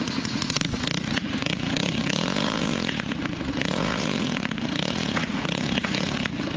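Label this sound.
small engine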